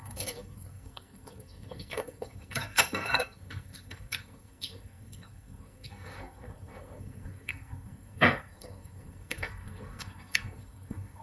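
Mukbang eating sounds: noodles sucked in and chewed, with a metal fork and spoon clicking against a glass bowl. Two louder noisy slurps, one about two and a half seconds in and one about eight and a half seconds in.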